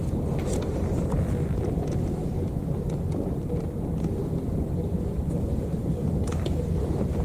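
Steady low rumble with faint, irregular clicks, typical of a handheld camera's microphone while it is carried slowly through a room.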